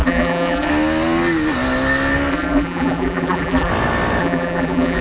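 Single-cylinder motorcycle engine accelerating: the note climbs for about a second and a half, drops back at a gear change, holds, drops again about three seconds in, then holds steady at cruising revs, over a constant low road and wind rumble.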